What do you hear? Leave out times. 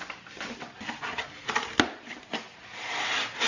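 Cardboard box being unpacked: crumpled packing paper rustling and cardboard flaps being handled.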